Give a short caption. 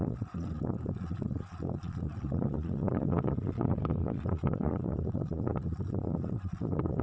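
Wind buffeting the microphone of a camera mounted on a moving bicycle: a steady, loud low rumble that swells and dips irregularly, mixed with the bicycle's rolling noise.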